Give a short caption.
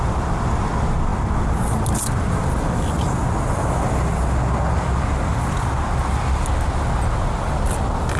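Steady low outdoor rumble, with a few light clicks as rubber-jacketed copper cables are shifted by hand in a metal bin.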